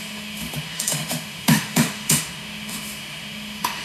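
Typing on a computer keyboard: a run of light key clicks with a few louder strokes around the middle, then a single key press near the end.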